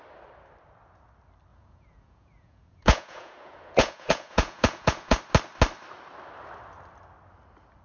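A compact semi-automatic pistol-style gun fires one shot about two and a half seconds in, then a quick string of eight shots at about four a second. Each shot echoes and the echo dies away slowly.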